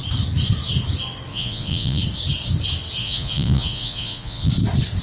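A small bird chirping rapidly and continuously in short, high, two-pitched notes, several a second, over irregular low rumbling.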